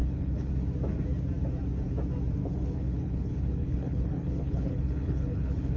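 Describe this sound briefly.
Inside a moving V/Line diesel passenger train: the steady low rumble of the engine and the wheels on the track, with a few faint clicks.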